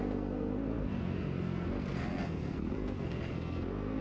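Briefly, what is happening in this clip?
2021 Yamaha YZ250FX's single-cylinder four-stroke engine, heard from on board while ridden hard along a dirt trail, its pitch rising and falling over and over as the rider works the throttle and gears.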